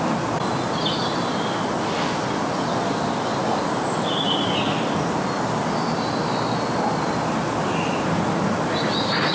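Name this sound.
outdoor ambience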